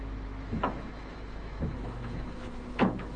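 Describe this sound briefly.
Rollback tow truck running steadily during unloading, its winch holding the car on the steel deck.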